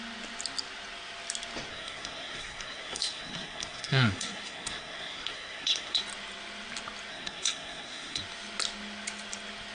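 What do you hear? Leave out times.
Metal spoon clicking against a bowl as ice cream is scooped and eaten, with soft mouth sounds between the clicks.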